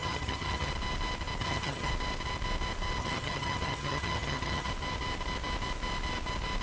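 Steady hiss with a constant high electrical whine and its overtones over a low hum, unchanging throughout: background noise of the recording.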